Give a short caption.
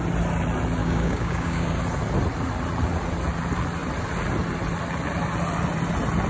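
Helicopter flying close by: steady, loud rotor and engine noise.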